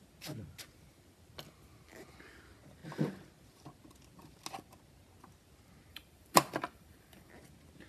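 Small handling sounds of objects being moved on a workbench: scattered light clicks and scrapes, a duller knock about two and a half seconds in, and one sharp click followed by a couple of quicker ones about two-thirds through.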